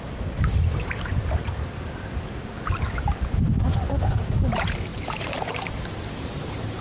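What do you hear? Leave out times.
Hands working through shallow river water while gathering snails: soft sloshing and dripping.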